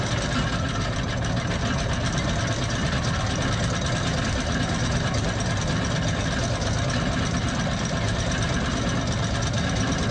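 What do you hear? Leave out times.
Yacht anchor windlass paying out anchor chain: a steady mechanical rumble that runs evenly throughout.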